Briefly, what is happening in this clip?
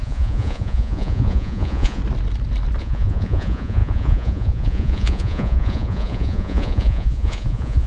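Wind buffeting the microphone during a mountain-bike ride, a steady rumble, with frequent clicks and rattles from the bike throughout.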